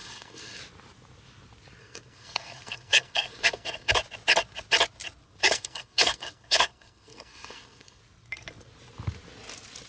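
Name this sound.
scraping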